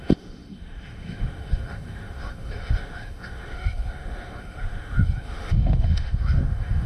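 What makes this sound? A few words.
goose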